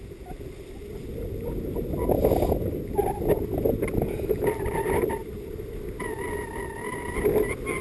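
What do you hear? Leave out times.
Wind rumbling over a skier's camera microphone during a descent on a groomed piste, with the skis hissing and scraping on the snow. It swells several times into louder scraping rushes with a brief squeal, as in turns.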